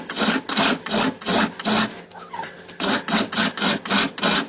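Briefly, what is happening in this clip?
Hand file rasping back and forth over a small metal ramrod pipe clamped in a vise. Long strokes come first.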